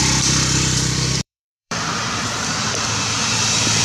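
A motor vehicle engine idling steadily, with the audio cutting out to dead silence for about half a second one and a half seconds in.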